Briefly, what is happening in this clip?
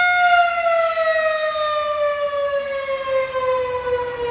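Federal Signal 2001-SRN single-tone chopper siren sounding a steady Alert tone. Its loudness swells and fades as the rotating head sweeps around.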